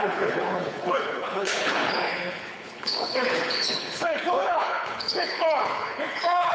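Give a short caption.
A basketball being dribbled on a gym court amid players' shouts, with short high-pitched sneaker squeaks, all echoing in a large gym.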